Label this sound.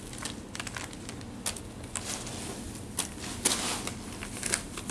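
packing paper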